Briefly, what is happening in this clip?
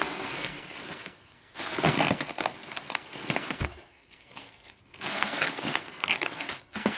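Plastic bubble wrap crinkling and rustling as it is handled and pulled about inside a cardboard box, in bouts with short pauses.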